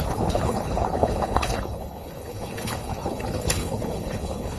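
Curry gravy boiling in a kadai around pieces of egg chakuli: a steady bubbling simmer with scattered small pops.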